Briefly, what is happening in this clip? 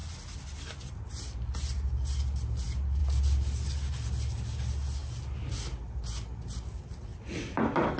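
Steady hand rubbing strokes, like sanding on wood, over a low hum.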